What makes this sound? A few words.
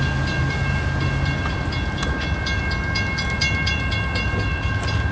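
train horn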